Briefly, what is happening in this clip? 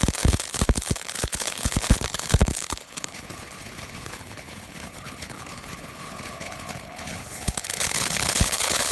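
Ground fountain firework spraying sparks with a steady hiss and dense, rapid crackling pops.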